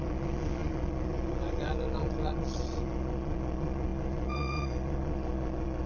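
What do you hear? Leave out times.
Truck's reverse-gear warning beeper beeping repeatedly over the steadily idling engine, sounding because reverse is selected while the newly replaced clutch master and slave cylinders are checked.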